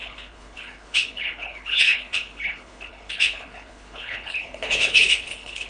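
Budgerigars chattering in short, scratchy chirps at a nest box entrance, with a louder flurry of chirps and wing flutter about four and a half seconds in.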